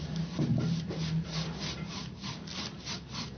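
A paintbrush scrubbing metallic paint over a hard, textured paste-relief surface in quick back-and-forth dry-brush strokes, about five a second, each a short scratchy rub.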